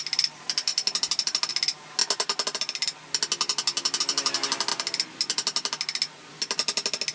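Carving chisel cutting into wood: fast trains of sharp ticks, about ten a second, in bursts of about a second with short pauses between. Near the end the ticking stops and a steadier sound takes over.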